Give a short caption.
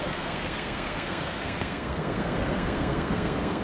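Steady rush of a fast mountain stream, with wind on the microphone.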